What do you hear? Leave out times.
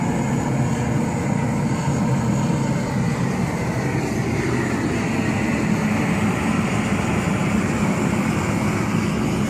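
Propane burner torch flame burning with a steady loud rush as it chars the surface of timber posts.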